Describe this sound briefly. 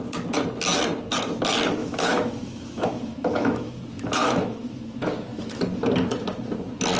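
3D-printed plastic bolts being tightened in a wall panel brace with a 15 mm wrench: a run of irregular clicks and scrapes. The bolts are being brought only snug, as plastic bolts snap if forced.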